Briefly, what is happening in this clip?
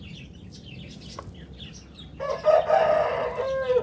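Chickens.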